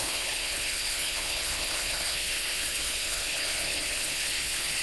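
J Perkins Twister mini quadcopter's electric motors and propellers whirring steadily at close range.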